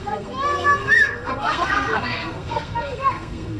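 Several children's voices talking and calling out over one another, loudest about half a second in.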